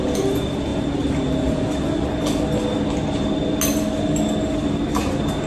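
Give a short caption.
Steady room hum with a handful of light clinks of plates and cutlery.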